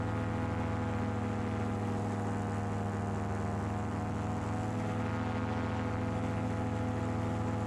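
Paramotor engine and propeller running at a steady throttle, heard close up from the pilot's harness as an even, unchanging drone with wind rush over it.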